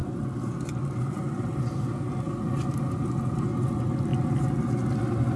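Pellet smoker running: a steady low hum and rumble with no change in pitch.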